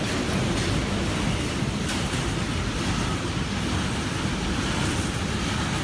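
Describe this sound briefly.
Long intermodal freight train of curtain-sided trailers on low wagons rolling past, a steady rumble of wheels on rail.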